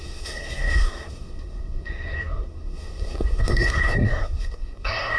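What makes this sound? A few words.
cat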